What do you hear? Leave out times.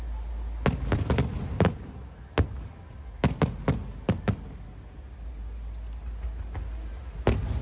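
Aerial firework shells bursting in rapid volleys.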